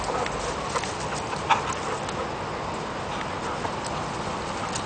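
Dogs' paws scuffling on dry dirt and wood chips as two dogs tussle, with a few soft knocks.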